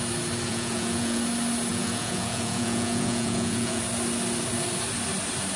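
Techno HDS CNC router milling a groove in white plastic sheet: the spindle and cutter run steadily under the dust collector's rush of air, with a steady hum and a high whine over the noise.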